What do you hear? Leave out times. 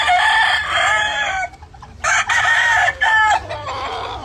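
Gamefowl roosters in pens crowing, crow after crow, some overlapping.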